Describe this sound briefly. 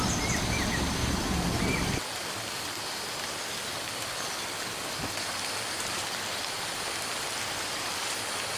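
Steady hiss of rain in forest.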